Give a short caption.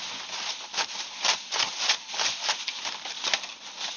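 A broom on a long bamboo pole brushing and scraping along the underside of a dry grass-thatched roof and its bamboo rafters, making a dense crackling rustle of dry straw.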